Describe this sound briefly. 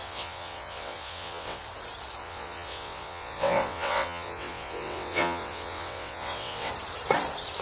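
Chopped vegetables, tomatoes and ham frying in a pan over an open fire, with a steady quiet sizzle. A few sharp clicks and knocks sound now and then.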